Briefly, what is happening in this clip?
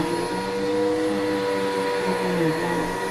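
Upright vacuum cleaner running on carpet: a steady whine, with a lower hum that dips in pitch now and then.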